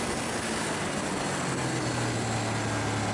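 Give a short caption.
Ducati Diavel's L-twin engine running at road speed, with wind rushing over the microphone.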